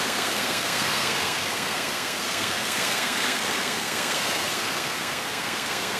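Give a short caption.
Tropical cyclone winds and heavy rain: a loud, steady rush of wind through trees with driving rain, buffeting the microphone.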